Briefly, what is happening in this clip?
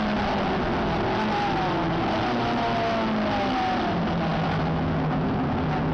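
Honda Integra Type-R's four-cylinder engine heard from inside the cabin at racing speed. It climbs through the revs with two sharp drops for upshifts.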